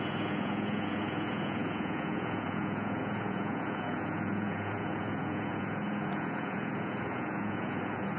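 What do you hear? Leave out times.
Military helicopters running on the ground: a steady, loud rush of turbine engines and rotors.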